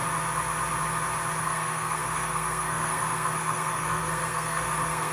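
Steady electrical hum with several faint, unchanging tones and no other events.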